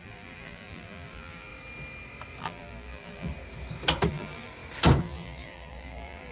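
Tools and equipment knocking against each other and the pickup's bed as gear is pulled out: a click about two and a half seconds in, two quick knocks a second and a half later, then one louder knock.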